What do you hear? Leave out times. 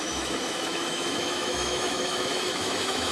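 Electric hand mixer running steadily at one speed, its two wire beaters whisking a thick cream or batter in a plastic bowl.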